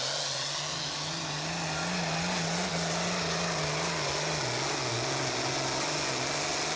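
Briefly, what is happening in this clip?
International 1066 pulling tractor's diesel engine running flat out under load while dragging a weight-transfer sled.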